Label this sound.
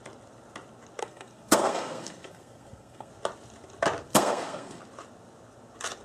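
gunshot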